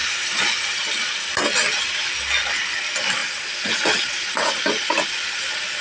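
Crab pieces in butter, garlic and oyster sauce sizzling in a pan, a steady hiss with scattered sharp clicks. The sound drops away suddenly near the end.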